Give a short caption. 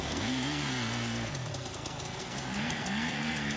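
Enduro dirt bike engines revving hard under load on a steep forest climb.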